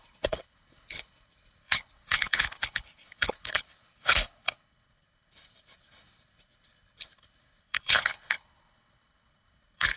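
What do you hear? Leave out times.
Handgun magazine being loaded.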